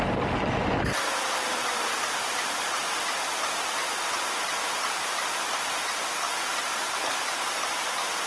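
A short click about a second in, then a steady hiss with faint, regular ticking inside a car's cabin, recorded through a dash cam's weak built-in microphone.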